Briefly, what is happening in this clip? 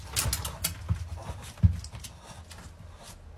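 A Boston terrier moving about at a glass door.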